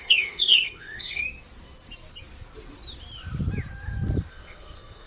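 A songbird singing a clear whistled phrase: three quick down-slurred notes followed by a rising whistle, with softer calls afterwards. Insects keep up a steady high buzz behind it, and a low rumble comes in about three seconds in.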